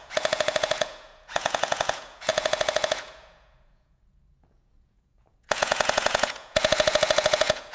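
CYMA airsoft electric pistols on 7.4 V LiPo batteries firing short full-auto bursts, each a rapid rattle of shots lasting under a second: four bursts, a pause of about two seconds, then three more.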